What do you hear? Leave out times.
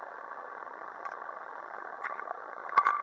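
Steady rushing outdoor background noise.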